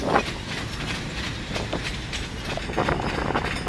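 Gravel hopper cars of a long freight train rolling slowly past, their wheels clicking irregularly over the rail joints over a steady low rumble.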